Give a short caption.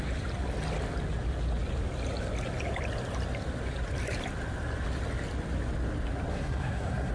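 Calm seaside ambience: a steady low rumble with a few faint, short ticks of small water sounds.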